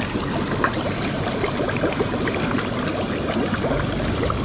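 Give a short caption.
Water trickling and splashing steadily, with scattered small clicks and a low hum underneath.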